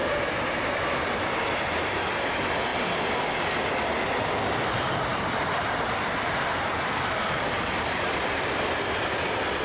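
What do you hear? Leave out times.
A train passing close by.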